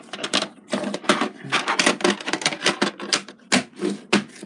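Green hard-plastic VHS clamshell case and tape being handled, giving a quick, irregular run of plastic clicks and knocks.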